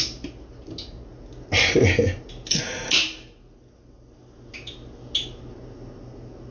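Fingers and fingernails clicking and scraping at the pull tab of an aluminium drink can in short irregular bursts, loudest between about one and a half and three seconds in; the tab is not yet lifting.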